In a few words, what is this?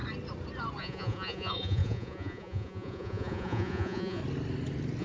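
motor scooter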